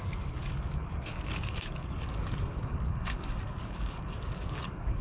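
Gloved hands handling ignition coil parts, giving scattered small clicks and crinkles over a low steady rumble.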